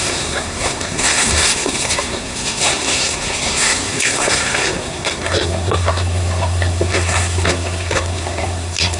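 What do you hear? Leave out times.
A person chewing a large mouthful of sushi roll close to the microphone: irregular wet mouth clicks and smacks of chewing.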